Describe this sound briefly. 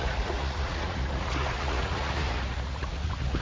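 Steady seaside ambience: wind rumbling on the microphone over the hiss of small waves washing on a sandy shore.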